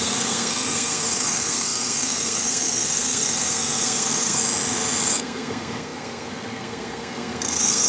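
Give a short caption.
Steel knife blade being ground against a motor-driven grinding wheel: a harsh rasping hiss over the steady hum of the wheel's motor.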